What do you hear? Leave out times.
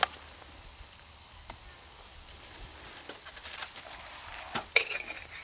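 Scattered light knocks and clicks of PVC pipe and fittings being handled and pushed together.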